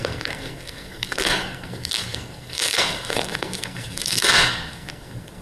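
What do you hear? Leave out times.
Packing tape and plastic wrapping being torn and crinkled off a parcel by hand, in repeated irregular rips and rustles.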